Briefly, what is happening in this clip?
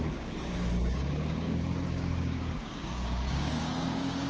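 Engine of a stuck drilling-rig truck running steadily.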